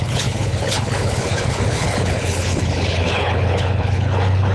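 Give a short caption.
Freight hopper wagons rolling past, wheels clicking and clattering on the rails, over a steady low drone from the 2TE10M diesel locomotive's two-stroke 10D100 engines working hard at the head of the train.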